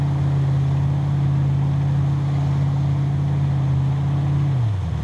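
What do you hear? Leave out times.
Wake boat's engine running steadily under way, with the rush and spray of its wake.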